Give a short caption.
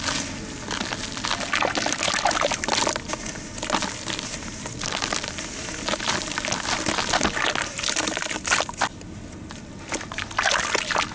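Hands crumbling lumps of dry, dusty reused cement into water in a basin.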